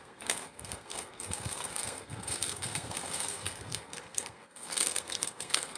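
Clear plastic jewellery packets crinkling and rustling as they are handled, in irregular crackles, with a louder burst about five seconds in.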